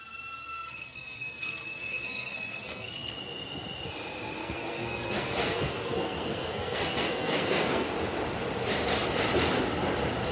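R160A subway train pulling into an underground station. A high electric motor whine steps in pitch over a rumble that grows steadily louder as the train approaches. From about halfway in, the cars pass close by with quick clicks from the wheels over the rails.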